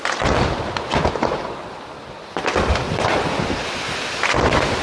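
Fireworks display: a rapid series of sharp bangs from bursting shells, with a brief lull about two seconds in and a loud cluster of bangs near the end.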